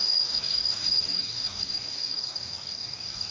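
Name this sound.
train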